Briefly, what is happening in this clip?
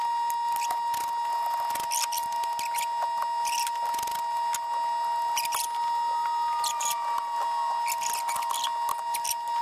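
Metal clicks and clinks of wrenches working the alternator's mounting bolts.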